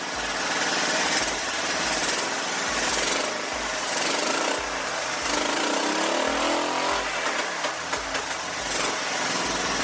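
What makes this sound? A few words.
lawnmower engine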